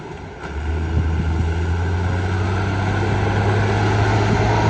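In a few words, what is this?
diesel engine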